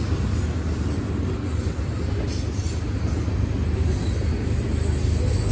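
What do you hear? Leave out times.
Freight train of tank cars rolling past close by: a steady rumble of steel wheels on the rails.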